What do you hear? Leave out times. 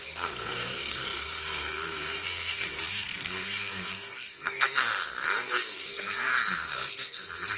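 Dremel rotary tool cutting through the plastic of a microphone case: the motor's pitch wavers under load over a gritty cutting noise.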